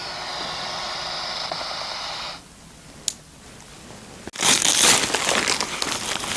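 A steady hiss for the first two and a half seconds and a single click. Then, from about halfway through, loud crinkling and tearing of a plastic mailing bag being unwrapped.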